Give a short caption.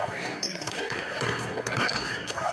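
Basketballs bouncing on a hardwood court in a large arena.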